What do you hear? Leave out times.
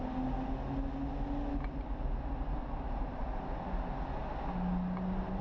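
BMW 135i's turbocharged straight-six through an aftermarket performance exhaust, heard from inside the cabin while accelerating.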